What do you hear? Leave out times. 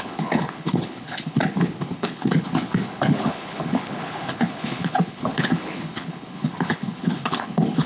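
Dog chewing and biting a plush squeaky squirrel toy: faint, irregular short squeaks and soft clicks as the toy is mouthed.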